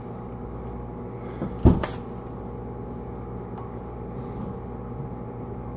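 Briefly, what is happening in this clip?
Kitchen prep handling.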